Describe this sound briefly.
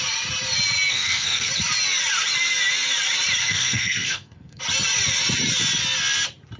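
Cordless circular saw cutting into a 6x6 timber post, making kerf cuts for a half lap joint.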